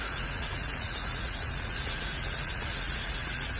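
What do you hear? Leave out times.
Aerosol can of wasp spray hissing in one long, steady blast.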